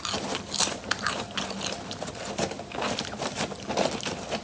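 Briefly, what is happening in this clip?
Close-up chewing of popped popcorn: irregular crisp crunches, some louder than others, over a faint steady hum.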